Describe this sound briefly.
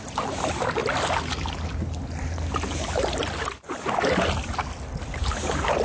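Kayak paddle strokes: the blades repeatedly dip and splash in the water, with drips running off them.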